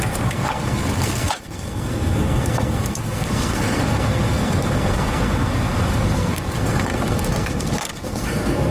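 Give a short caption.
A steady low rumble.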